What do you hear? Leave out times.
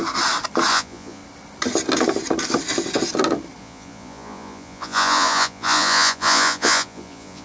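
A flat bristle paintbrush scrubbing paint onto stretched canvas.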